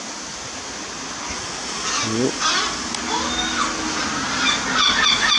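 Birds calling, with a fast repeated chattering call that grows louder over the last second or so.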